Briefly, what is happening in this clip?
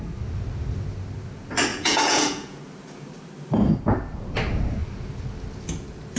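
Kitchen clatter of cookware and dishes being handled: a run of separate knocks and clinks as metal cookware and a china plate are set down and a spoon is worked.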